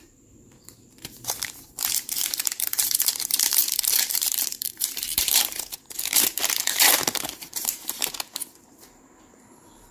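Topps Chrome trading-card pack wrapper crinkling as it is torn open by hand, a dense crackling that comes and goes in two louder spells and stops a couple of seconds before the end.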